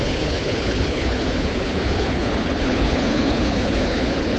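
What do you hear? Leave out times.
Waterfall rushing steadily, a dense even hiss of falling water with a low rumble beneath.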